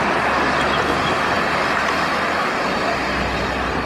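Steady, distant drone of a light single-engine propeller plane in flight, with no sharp changes.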